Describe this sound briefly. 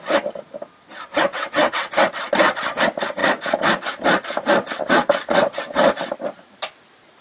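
Handsaw cutting through a frozen raw bone with quick back-and-forth rasping strokes.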